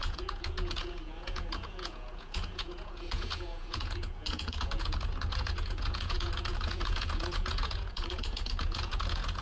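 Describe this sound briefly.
Typing on a computer keyboard: runs of rapid key clicks with a few short breaks, over a steady low hum.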